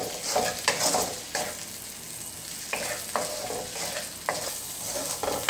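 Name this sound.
frying pan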